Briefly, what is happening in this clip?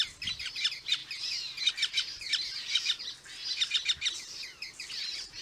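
Birds chirping in quick runs of short, high notes, with brief breaks between the runs.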